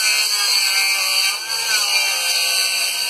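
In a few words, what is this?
power saw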